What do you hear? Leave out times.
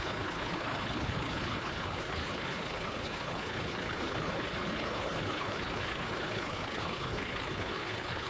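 Car engine idling at a closed railway level crossing, a steady unbroken running sound.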